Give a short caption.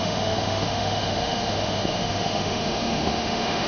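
Steady drone of a small aircraft's engine heard through the cockpit intercom feed, overlaid with a thin electrical whine.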